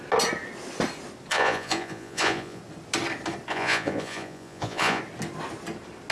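A steel bandsaw blade being flexed, turned inside out and set back into a steel joining fixture: about five sharp metallic clinks and knocks, a second or so apart, with rubbing and scraping between them.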